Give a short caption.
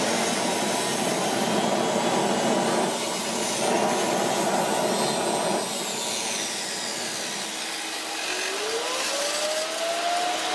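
Homemade LPG-fuelled jet engine built around a vacuum cleaner motor, running with a high whine over a steady rushing roar.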